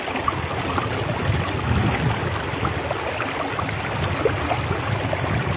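Shallow river water running steadily over stones and through a small metal gold-prospecting sluice box set in the current.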